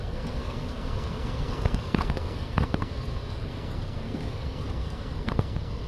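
Heavy rain falling steadily, with scattered sharp taps of drops striking close by.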